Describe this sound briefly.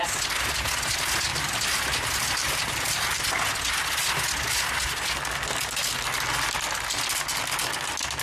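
Steel marbles clattering as they run through the Marble Machine X's new marble divider while it fills on its first test, a dense rattle of many small clicks over a low mechanical hum from the cranked machine.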